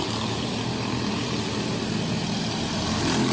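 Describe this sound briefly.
Several dirt-track race cars running laps, their engines loud and unbroken. The sound swells and fades again and again as one car after another passes close by.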